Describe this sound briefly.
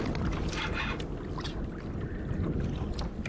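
Wind buffeting the microphone over the sea, with small waves splashing against the fishing kayak's hull in three washes.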